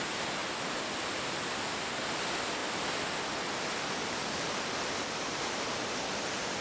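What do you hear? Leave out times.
Water pouring through a river weir's sluice gates: a steady, even rush of white water.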